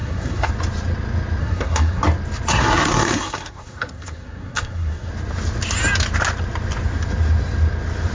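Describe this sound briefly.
Hand tools working on a car's underside: a wrench clicking and knocking, with metal parts clinking and briefly ringing.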